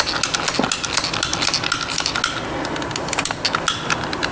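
Hand-held golf-ball cutter clicking as its handle is squeezed, working the blade through a golf ball: a quick run of sharp clicks, about four a second, thinning to a few scattered clicks after about two and a half seconds.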